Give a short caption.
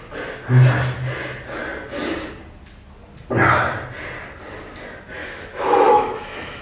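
A person doing burpees.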